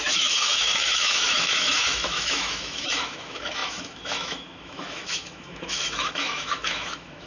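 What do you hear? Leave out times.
Ground masala paste sizzling as it is poured into hot oil and sautéed onions in a stainless steel pot.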